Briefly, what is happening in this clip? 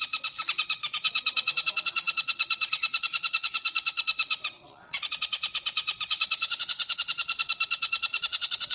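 Oriental dollarbird (tengkek buto) giving its long, unbroken rapid chattering cackle.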